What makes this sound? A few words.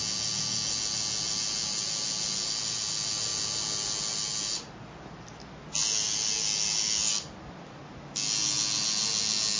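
tattoo machine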